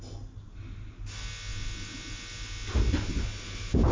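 A steady electric buzz starts about a second in and keeps on, with dull thuds of handling near the end and a sharp knock as it closes.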